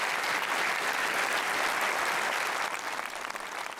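A large audience applauding: dense, steady clapping that eases slightly near the end.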